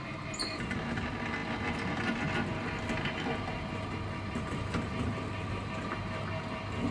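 Kinetic sculpture running: a red cast-iron wheel turning a ring faced with sponge and green scouring pad, which rolls on white nylon rollers. It makes a steady scratchy rubbing and rolling whir, with a constant mechanical hum underneath.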